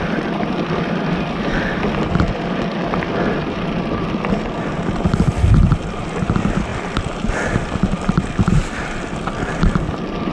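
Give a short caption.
Haibike XDURO electric mountain bike rolling down a dirt singletrack: steady tyre noise on loose dirt with frequent small knocks and rattles from the bike. Wind buffets the microphone in low gusts.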